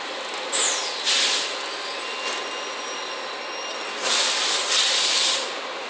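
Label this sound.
folding machine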